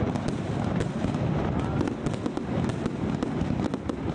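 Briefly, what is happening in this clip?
Aerial firework shells and comets bursting in a dense, continuous barrage: overlapping bangs and rapid pops with no let-up.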